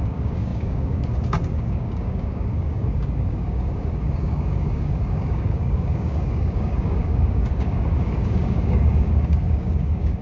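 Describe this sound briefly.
Heavy lorry heard from inside its cab while driving: the engine and tyres on the road make a steady low drone.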